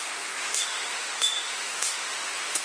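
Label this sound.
footsteps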